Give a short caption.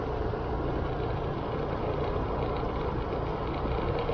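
Motorcycle on the move: its engine running steadily under continuous wind and road noise.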